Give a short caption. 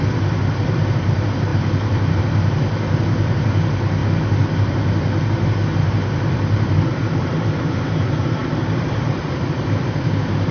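Heavy diesel engines of a Volvo EC950E large crawler excavator and a Caterpillar 772G haul truck running steadily at work, a deep even drone with no break as the excavator loads the truck.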